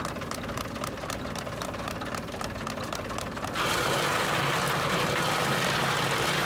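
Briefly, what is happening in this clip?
Tractor engine running steadily, driving a groundnut separator.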